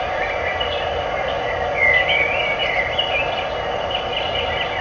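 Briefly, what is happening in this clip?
Birds chirping and twittering in short, rising and falling calls over a steady background of outdoor ambient noise.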